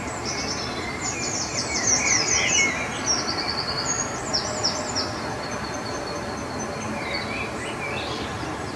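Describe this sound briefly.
Birds singing outdoors: repeated quick, high chirps and trills, over a steady background hiss.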